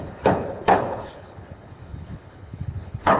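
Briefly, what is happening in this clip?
Hammer driving nails into timber roof rafters. A few light scattered taps come first.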